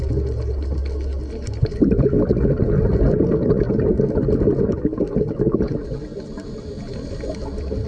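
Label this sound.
scuba bubbles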